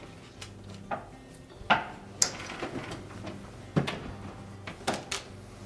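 A few light clicks and knocks from an electric range being handled as its oven door is shut, with the sharpest click about two and a half seconds in.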